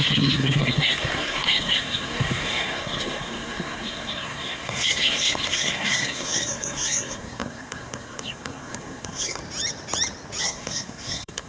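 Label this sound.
birds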